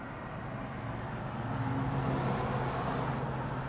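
A steady low hum under a rushing noise that swells to its loudest about halfway through and then eases off.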